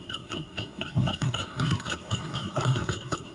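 Small wire whisk beating a wet curd-and-sugar batter in a glass bowl: faint, irregular clicks and taps of metal against glass, with one louder click about three seconds in.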